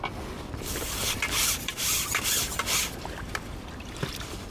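Fixed-spool fishing reel being wound in hard while playing a hooked fish on a feeder rod: a scratchy rubbing sound with a sharp tick about every half second. It is loudest from about a second in to about three seconds, then fades to a few quieter ticks.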